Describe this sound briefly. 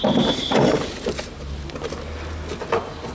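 Plastic clips and lid of a Daewoo Matiz air filter housing being unclipped and handled, with a string of irregular clicks and knocks and a couple of short squeaks, as the lid is lifted and the air filter pulled out.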